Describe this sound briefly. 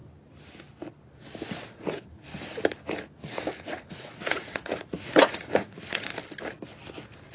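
Hands squeezing and kneading a large mass of fluffy slime, giving dense, wet crackling and popping clicks that grow louder.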